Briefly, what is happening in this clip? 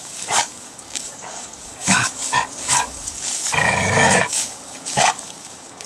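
Another dog barking out of sight.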